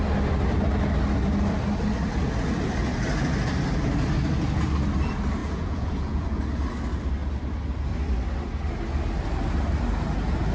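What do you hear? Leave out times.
Street ambience.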